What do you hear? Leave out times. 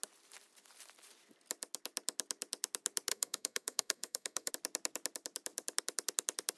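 Hafted stone axe chopping into a black walnut sapling's trunk.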